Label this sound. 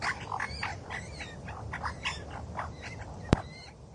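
hummingbird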